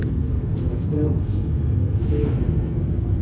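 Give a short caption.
Steady low rumble of an indoor shooting range's ventilation, with a few faint, sharp distant cracks and muffled voices over it.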